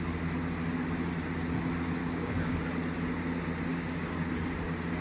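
Steady low hum over a constant hiss of background noise, with no distinct events.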